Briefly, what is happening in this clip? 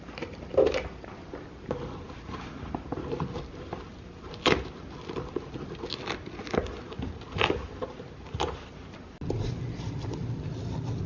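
Hand shoe-repair work on a welted shoe's bottom, heard as irregular sharp clicks, crunching and scraping.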